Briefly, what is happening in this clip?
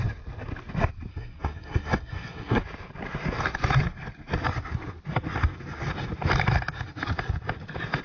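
Plastic kayak on choppy sea water: irregular knocks, slaps and splashes against the hull, over an uneven low rumble.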